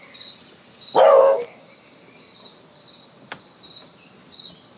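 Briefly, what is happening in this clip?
Beagle barking in single barks, eight in all.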